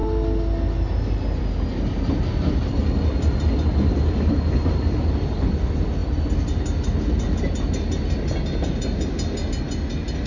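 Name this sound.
freight train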